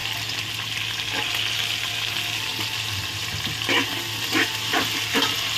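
Shredded cabbage and carrots sizzling in hot oil in a metal pot while being stirred with a metal spoon. Around two-thirds of the way through, the spoon scrapes and clinks against the pot four times.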